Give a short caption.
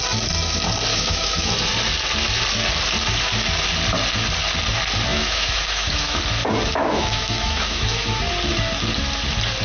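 Sliced onions sizzling in melted butter in a stainless steel saucepan while being stirred with a wooden spoon.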